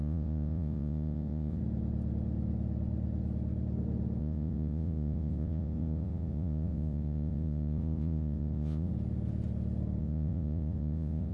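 A fishing boat's engine running steadily, a constant low drone, with a couple of faint clicks about nine seconds in.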